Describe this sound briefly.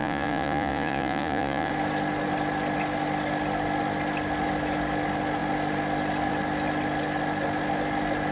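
Small aquarium pump running with a steady, unchanging hum over a constant wash of moving water in the tank.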